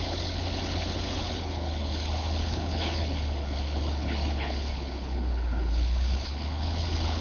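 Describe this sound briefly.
Crawler bulldozer's diesel engine running hard under load as the machine pushes brush and branches with its blade.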